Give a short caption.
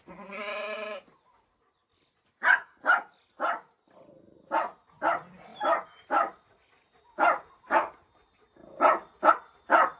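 A dog barking in quick runs of short barks, with a few longer sheep bleats among them.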